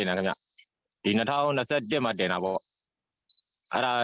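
A man speaking Burmese in two short stretches of talk, with silences of about half a second to a second between them.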